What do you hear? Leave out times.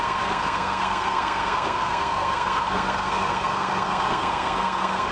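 Steady drone of a light aircraft's piston engine and propeller in cruise, heard from aboard the aircraft. It holds an even pitch and level, with no change in power.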